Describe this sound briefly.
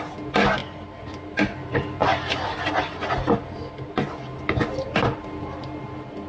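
Wooden spatula stirring thick cream sauce in a non-stick frying pan.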